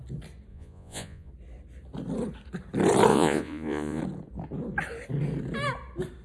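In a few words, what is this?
dog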